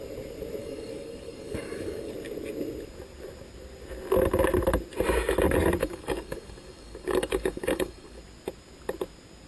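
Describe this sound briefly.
Muffled water movement, bubbling and scattered knocks heard through a camera held underwater in a shallow stream.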